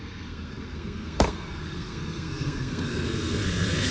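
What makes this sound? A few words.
gunshot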